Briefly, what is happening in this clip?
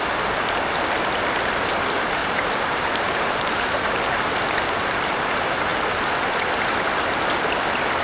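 Steady rushing of a shallow river spilling over a low weir.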